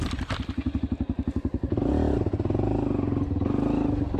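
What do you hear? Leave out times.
Honda XRE 300's single-cylinder four-stroke engine running under a rider on a dirt trail, revs rising and falling, with a few sharp knocks.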